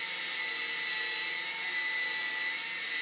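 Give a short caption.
Cordless drill spinning a jigsaw motor armature.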